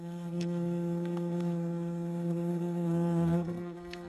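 A bee buzzing close to the microphone in one steady drone that holds its pitch. It drops away about three and a half seconds in and lingers faintly before fading out.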